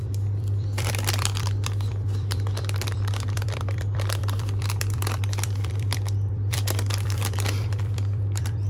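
Paper rustling and crinkling as paper stickers are handled and a small paper bag is picked up, with scissors cutting into the bag near the end. A steady low hum runs underneath.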